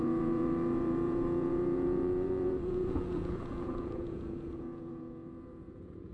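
Motorcycle engine running at road speed, its note holding steady and rising slightly, then weakening about two and a half seconds in and fading down before picking up again near the end.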